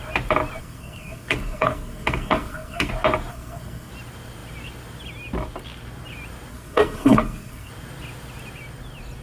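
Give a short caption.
Silicone spatula stirring tomato sauce in a stainless steel saucepan.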